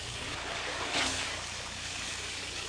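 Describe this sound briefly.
Water gushing and spraying from a pipe valve into a concrete channel.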